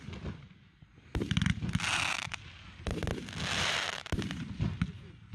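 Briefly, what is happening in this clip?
Fireworks display with aerial shells bursting: about a dozen sharp booms at irregular spacing.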